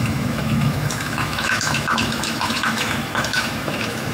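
Wooden spoon stirring a thick batter in a glass bowl: soft, irregular clicks and taps of the spoon against the glass, starting about a second in, with a little wet squishing.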